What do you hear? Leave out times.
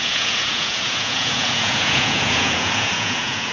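Rain falling on a wet street.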